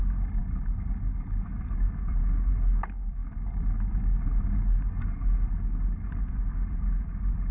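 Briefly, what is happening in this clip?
Mountain bike rolling along a dirt road, heard as a steady low rumble of wind buffeting the camera microphone and tyre noise.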